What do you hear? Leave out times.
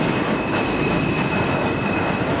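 New York City Subway R160 train running along the track in an underground station: a loud, steady rumble and clatter of steel wheels on rail.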